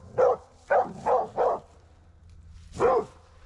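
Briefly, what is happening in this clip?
Dog barking at a bayed, wounded wild boar hog: short barks, single and in quick runs of three or four.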